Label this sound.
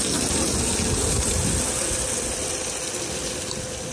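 hose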